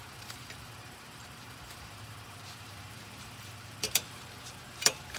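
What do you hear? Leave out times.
Metal clicks and clinks of a four-way lug wrench on a wheel's lug nuts as the wheel is put back on.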